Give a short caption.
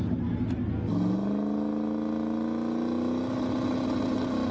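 Ford Mustang V8 engines running hard at a drag-strip starting line.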